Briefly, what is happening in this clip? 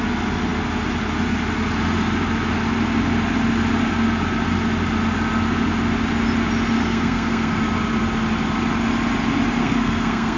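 Heavy diesel engines of a bulldozer and a dump truck running.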